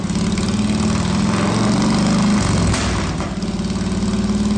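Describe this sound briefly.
The Twin Cam 88 V-twin engine of a 2000 Harley-Davidson Road King Classic FLHRCI running.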